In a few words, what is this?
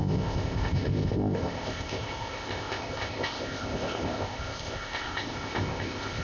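freight train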